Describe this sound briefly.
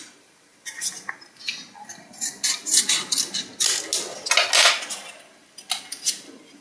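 Small pen-style rotary tool running with a ball burr grinding against the lighter's flint-wheel rivet.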